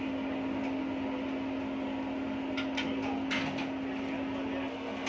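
A steady machine hum with a faint hiss underneath, and a few light knocks about two and a half to three and a half seconds in and again near the end as tomatoes are handled in a steel bowl.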